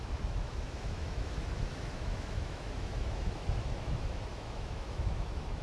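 Wind buffeting the camera microphone in a heavy, uneven low rumble, over a steady wash of surf.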